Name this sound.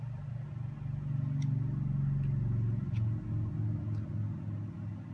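vehicle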